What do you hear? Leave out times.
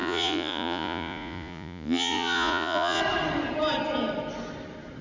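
Speech.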